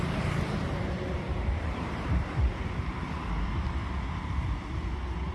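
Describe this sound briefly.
Road traffic with motorcycles and cars passing.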